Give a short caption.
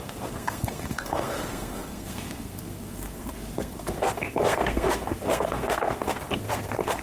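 Whole cherry tomatoes being bitten and chewed close to the microphone.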